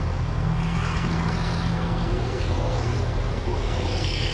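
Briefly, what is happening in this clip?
School buses racing on a dirt oval, their engines running continuously over a steady low engine drone.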